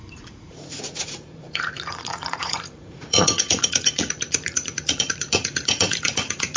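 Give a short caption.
Cooking sounds: an egg cracked against a glass bowl.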